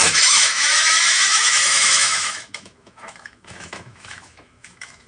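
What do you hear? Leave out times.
Cordless drill-driver backing out a screw: three short, loud bursts.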